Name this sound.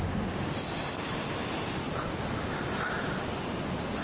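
breathing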